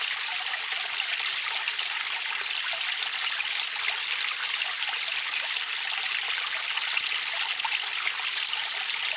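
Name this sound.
stream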